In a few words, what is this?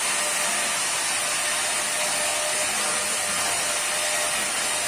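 angle grinder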